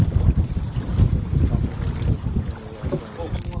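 Wind buffeting the microphone, an uneven gusty low rumble, with faint voices in the second half.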